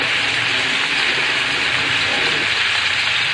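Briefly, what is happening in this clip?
Marinated beef chunks sizzling steadily as they sauté in hot oil in a large metal wok, with a metal spatula scraping the pan a few times.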